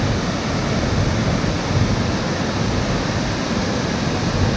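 Steady roar of rushing water from the river and falls, an even noise with a low rumble.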